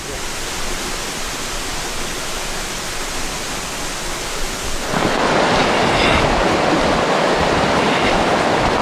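Gusty rumbling wind buffeting the microphone for about five seconds, then a steady, even rush of a mountain stream's flowing water.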